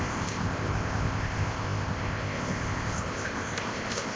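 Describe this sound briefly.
Steady road traffic noise.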